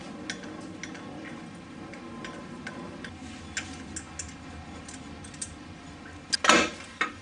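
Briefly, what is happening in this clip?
Hand tools clicking and clinking irregularly against the bolts and metal bracket of a VW VR6's power steering pump as it is unbolted.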